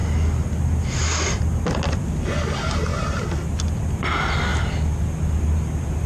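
Two short hissing exhales and a few sharp clicks from the angler fighting a hooked flathead catfish on a rod and reel, over a steady low rumble of wind on the microphone.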